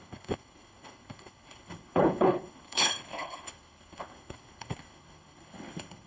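Kitchen bowls and utensils clinking as ingredients are mixed: three sharp knocks of glass and ceramic a little under two and a half seconds in, the last ringing briefly, then scattered lighter taps.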